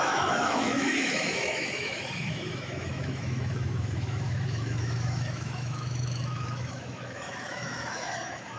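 Vehicle engines passing close by at low speed. A Hino dump truck's diesel is loudest at the start, then a car's engine runs with a steady low hum as it creeps past, fading near the end.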